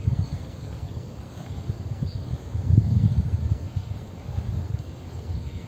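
Outdoor ambience: wind buffeting the microphone in uneven gusts, strongest about three seconds in, with faint bird chirps scattered through it.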